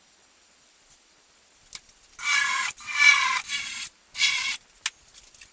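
Cordless drill boring into a wooden workbench top: one run of about a second and a half, then a short second burst, with a few small clicks around them.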